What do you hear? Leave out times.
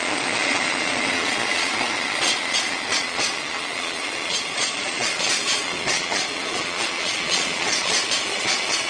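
Freight train pulling out of a yard, hauled by an EF66 electric locomotive, its wagons' wheels clacking over rail joints in a quickening rhythm, with a steady high whine.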